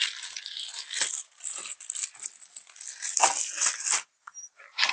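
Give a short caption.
Clear plastic packaging sleeves crinkling and rustling as items are handled and lifted out of a cardboard box.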